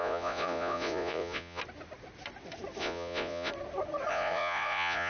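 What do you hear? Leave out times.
Backyard chickens clucking while they feed, with many sharp taps of beaks pecking on a plastic tray.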